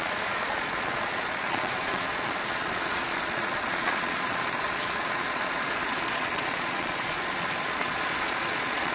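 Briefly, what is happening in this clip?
An engine idling steadily, with a few small knocks on top.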